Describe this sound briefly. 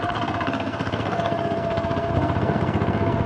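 Single-cylinder diesel engine of a Kubota ZT155 two-wheel walking tractor running steadily with a rapid knocking beat, under load as it hauls a trailer of rice sacks through mud.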